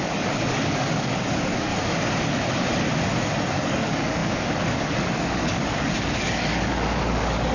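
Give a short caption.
Heavy sea surf breaking on a rocky shore: a steady, continuous rush of waves and churning white water.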